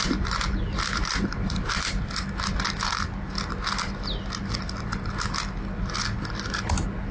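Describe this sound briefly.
A 30th Anniversary Rubik's Cube being turned fast in a speedsolve: bursts of rapid plastic clicking and clacking with short pauses between runs of turns. The cube has only a few drops of Silk lube and still turns stiffly.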